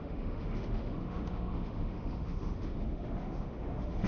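Airport terminal background noise: a steady low rumble with a few faint clicks scattered through it.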